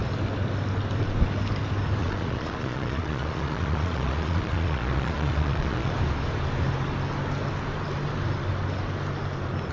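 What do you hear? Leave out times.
Steady rush of flowing river water.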